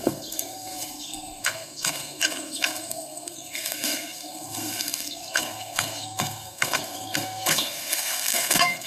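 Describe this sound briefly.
A series of sharp knocks at uneven intervals.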